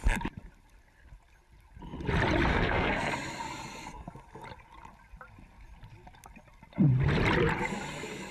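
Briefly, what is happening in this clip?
Diver breathing underwater.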